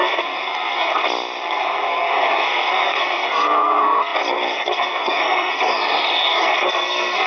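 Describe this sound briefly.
Shortwave static and hiss from a 1970 Hitachi Hi-Phonic WH-888R portable radio's speaker as the dial is turned.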